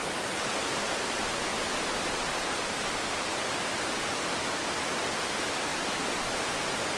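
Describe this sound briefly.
Waterfall and whitewater rapids pouring over granite rock, a steady, even rush of water.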